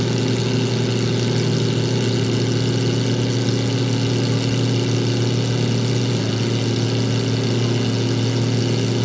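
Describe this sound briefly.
Porsche 991.2 GT3 R's 4.0-litre flat-six racing engine idling steadily at a fast idle of about 2,200 rpm, warming up after a cold start.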